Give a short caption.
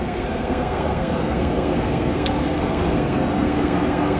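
Twin-bag workshop dust collector running: a steady motor and fan hum with a held low tone.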